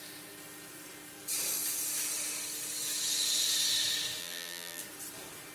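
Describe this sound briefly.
CNC lathe turning the face of an aluminium disc blank with flood coolant, over a steady machine hum.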